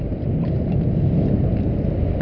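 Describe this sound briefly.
Wind buffeting a boat-mounted action camera's microphone.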